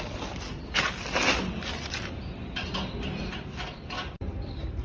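Scattered clicks, clinks and rustling from an awning frame being assembled by hand, with spanners on its bracket bolts, over a low steady background hum.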